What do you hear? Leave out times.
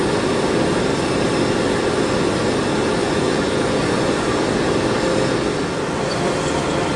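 A metal-working machine tool running steadily, a continuous mechanical noise with a faint steady whine.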